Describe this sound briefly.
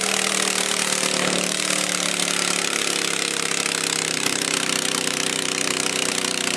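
Garden tractor engine running hard and steady under load as it pulls a weight-transfer sled.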